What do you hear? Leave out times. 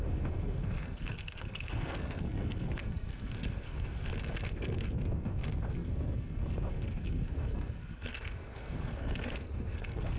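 Wind rushing over the microphone of a riding mountain bike, with the bike knocking and rattling over bumps on a dirt trail in many sharp clicks.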